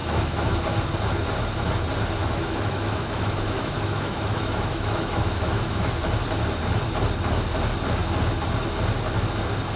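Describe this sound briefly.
Front-loading washing machine running a wash cycle: the drum turns through soapy water with a steady low motor hum and drum rumble.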